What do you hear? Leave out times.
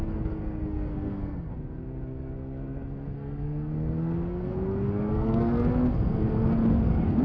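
Yamaha FZ8's 779 cc inline-four running through a MIVV Strom GP slip-on exhaust with its baffle removed, under way.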